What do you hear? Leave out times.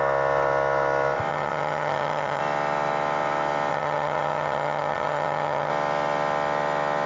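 A steady machine hum made of many even tones.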